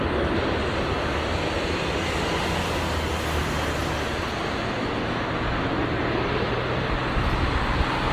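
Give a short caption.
Boeing 737 MAX 8 jet's CFM LEAP-1B turbofan engines at takeoff power as the airliner rolls down the runway and climbs away. The sound is a continuous jet roar.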